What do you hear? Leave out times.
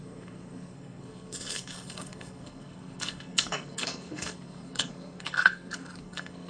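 A person chewing and biting food, with scattered wet mouth clicks and short crunchy bursts, over a faint steady hum.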